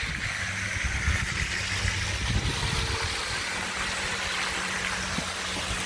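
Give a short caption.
A pond fountain's spray splashing steadily, an even rush of falling water.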